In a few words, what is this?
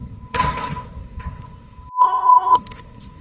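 censor bleep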